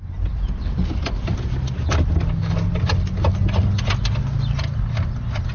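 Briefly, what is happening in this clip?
Scattered light clicks and knocks of hands and tools working on a pickup's steering column under the dashboard, over a steady low hum.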